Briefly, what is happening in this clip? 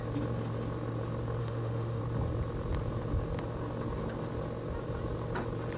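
A steady, unchanging hum made of several fixed pitches, with scattered light clicks and knocks over it.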